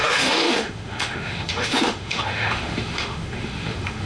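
Close-miked wet eating noises: a long slurp in the first second as curry sauce is sucked off the fingers, then sharp open-mouthed chewing smacks at intervals.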